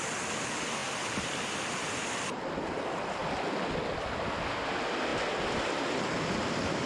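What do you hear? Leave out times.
Rushing whitewater of a river rapid at spring high water, a steady hiss of churning, splashing water right around the kayak.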